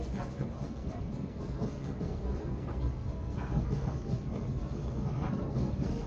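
Srbija Voz passenger train running, heard from on board: a steady low rumble of wheels on rails, with faint clicks from the rail joints.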